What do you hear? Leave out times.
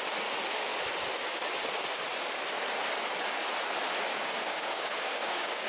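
River rapids rushing steadily over rocks, a constant even roar of white water.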